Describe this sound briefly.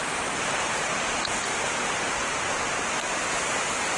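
A waterfall's steady rushing water, broken by a few sharp clicks.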